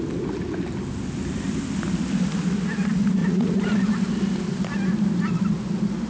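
Geese honking, the calls growing louder partway through, with light splashing of water as a carp is let go from hands in the shallows.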